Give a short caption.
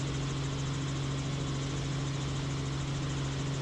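Helicopter in flight, heard from on board: a steady, unchanging drone of rotors and turbine engine with a strong low hum.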